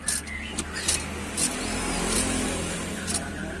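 Car engine idling steadily with a low hum, with a few light clicks as the wiring connectors on top of it are handled.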